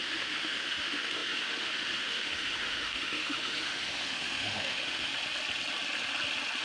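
Steady rush and churn of water in a coffee washing tank, where a motor-driven rack of rods stirs fermented coffee beans to scrub off the mucilage while a hose pours in fresh water.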